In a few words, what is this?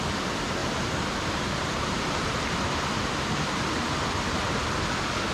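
waterfall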